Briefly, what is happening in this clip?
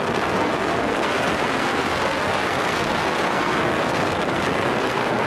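Quad (ATV) engine running steadily on the move, mixed with wind rushing over the microphone.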